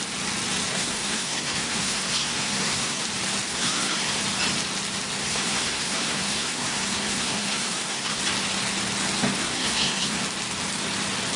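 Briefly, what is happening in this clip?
Yakisoba noodles with cabbage and pork sizzling on a hot steel teppan griddle: a steady frying hiss with scattered sharp clicks of a metal spatula.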